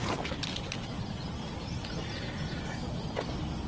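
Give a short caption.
A man groaning briefly in pain after accidentally shooting himself, with a few light clicks.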